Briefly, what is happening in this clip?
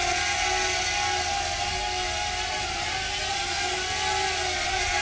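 WLToys Q242 mini quadcopter's small electric motors and propellers whirring in flight, the pitch wavering up and down as the throttle changes.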